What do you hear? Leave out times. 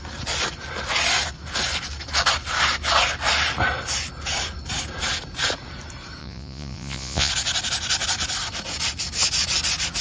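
Sanding by hand inside a transducer hole in a fibreglass boat hull.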